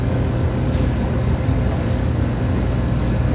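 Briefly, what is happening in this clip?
Steady low hum of commercial kitchen ventilation over a light hiss.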